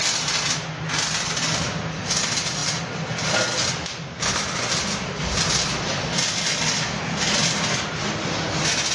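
Electric arc welding on a steel frame: the arc crackles and hisses steadily, dipping briefly about once a second, over a low steady hum.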